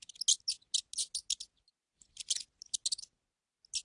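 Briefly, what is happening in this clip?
Mouse squeaking.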